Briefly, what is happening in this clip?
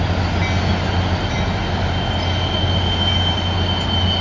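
Double-stack intermodal freight train rolling past close by, wheels clattering on the rails.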